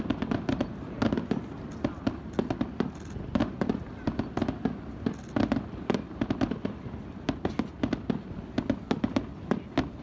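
A dense barrage of aerial firework shells bursting, with many sharp bangs half a second in quick, overlapping succession and no let-up.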